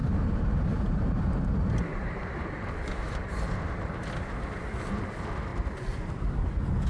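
Wind rushing past an open car window and buffeting the microphone, over the road noise of the moving car. The low rumble drops off about a third of the way in.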